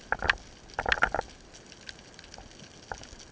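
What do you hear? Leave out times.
Underwater sound recorded through a camera's waterproof housing: a steady faint hiss, broken by short bursts of water noise.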